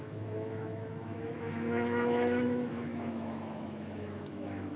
Walking Holme motorbikes
motorbikes climbing up to Holme Moss summit
Dewsbury, Kirklees, UK, April 2011